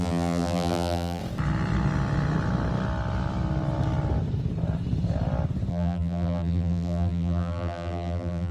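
Off-road pickup truck engine on sand dunes, revving hard as it heads for a steep sand hill; from about four seconds in its pitch surges upward again and again, roughly twice a second, for several seconds. Before a cut about a second in, an engine runs steadily up close.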